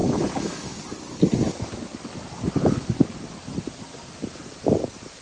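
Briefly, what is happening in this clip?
Wind buffeting the microphone in uneven gusts, with a few short dull bumps.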